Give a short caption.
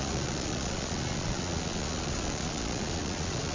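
The Rhine Falls, a very high volume of water pouring over rocks, heard as a steady rush of noise.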